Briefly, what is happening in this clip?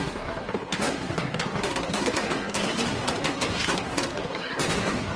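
Aerial fireworks shells bursting in quick succession: a dense run of loud bangs and crackles, many close together, with no let-up.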